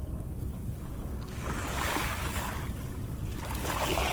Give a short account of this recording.
Recording of the sea at the very end of the Pointe d'Arçay, a sandy jetty. At the backyard, the fishing vessels drone.